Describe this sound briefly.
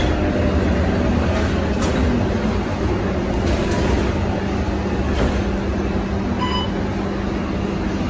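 Interior sound of a Scania K230UB city bus on the move: its 9-litre five-cylinder diesel runs steadily, its pitch rising as the bus pulls away and falling again as it slows. A few short rattles and knocks from the bodywork and fittings come through over the hum.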